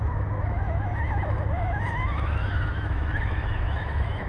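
Electric motor and gear whine of an Axial SCX10 Rubicon RC rock crawler under throttle, rising and wavering in pitch from about a second in as it climbs. A steady low rumble runs underneath.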